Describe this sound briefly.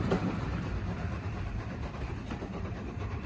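The last coaches of a steam-hauled train rumble past and fade into the distance.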